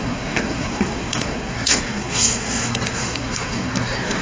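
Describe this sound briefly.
Scattered light clicks and brief rustles of a phone tripod with a ring light being handled and adjusted, over a steady low hum.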